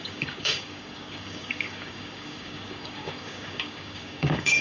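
Tableware clicks: a metal fork tapping a ceramic plate, then near the end a ceramic mug knocks down on the table and clinks against the spoon in it.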